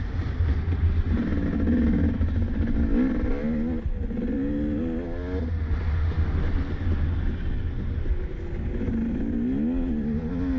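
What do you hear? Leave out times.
Two-stroke motocross bike's engine revving hard and falling off over and over, the pitch climbing in repeated rising sweeps as the rider accelerates out of turns and over jumps. Heavy wind buffeting on the helmet-mounted camera's microphone runs underneath.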